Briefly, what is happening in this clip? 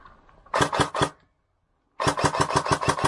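An airsoft electric gun firing on full auto. First comes a short burst of about five rapid shots.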